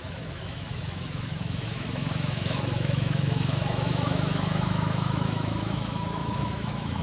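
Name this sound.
vehicle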